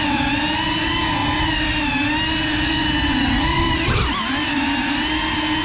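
GEPRC Cinelog 35 cinewhoop's brushless motors and ducted propellers whining steadily, the pitch wavering up and down with the throttle, with a brief sharp jump in pitch about four seconds in.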